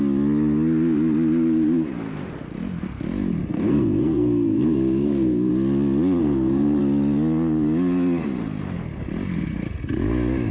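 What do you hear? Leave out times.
2021 Kawasaki KX250 dirt bike's single-cylinder four-stroke engine revving hard on the move, the pitch climbing and falling again and again through the gears, with brief backing off of the throttle a few times.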